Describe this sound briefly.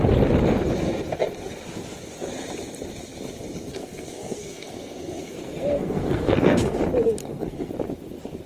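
Wind on the camera microphone and a snowboard sliding and scraping over snow.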